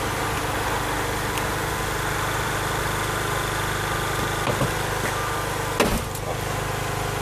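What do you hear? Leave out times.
Engine of a hydraulic rescue-tool power unit running steadily, with a few sharp metal knocks as the rescue tool works on the car.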